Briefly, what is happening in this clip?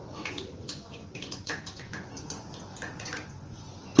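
A steel ladle stirring thick urad dal porridge in a steel pot.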